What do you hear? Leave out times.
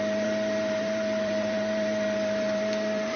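Shark upright vacuum cleaner running steadily while being pushed across carpet, a constant motor hum with a clear whine.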